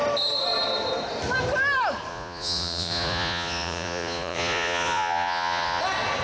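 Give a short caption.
Gymnasium crowd noise during a basketball game: many voices shouting and calling, with a basketball bouncing on the hardwood court and short sneaker squeaks, all echoing in a large hall.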